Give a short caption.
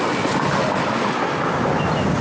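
Road traffic on a city street: cars driving past.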